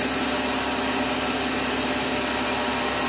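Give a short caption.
LMW JV Kraft 5-axis vertical machining centre running a milling cycle on a lathe cutting tool: a steady high spindle whine over a constant whirring hiss.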